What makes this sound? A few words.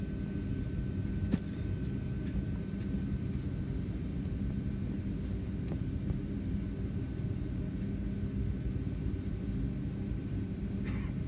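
jet engine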